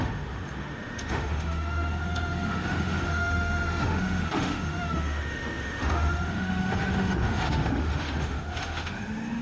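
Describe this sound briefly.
A Peterbilt 320 CNG side-loader garbage truck running, with rising and falling whines as the Dadee Scorpion automated arm works its hydraulics to lift, dump and lower carts. Several sharp metal bangs as carts are dumped into the hopper.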